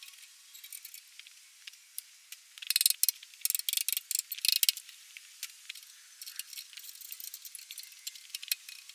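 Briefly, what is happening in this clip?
Thin, high metallic clicking and rattling in quick irregular runs, from a hand tool working a bolt and threaded rod on the steel plow frame.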